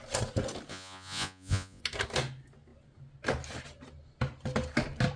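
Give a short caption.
Cardstock being handled on a scoring board and craft mat: irregular taps, clicks and short scraping rustles of paper.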